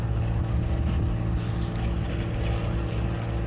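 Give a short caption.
A steady low motor hum with several fixed tones, with wind buffeting the microphone.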